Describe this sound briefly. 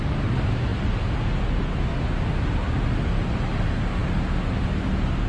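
Steady wash of city traffic on rain-soaked roads mixed with falling rain, a dense even hiss over a deep rumble.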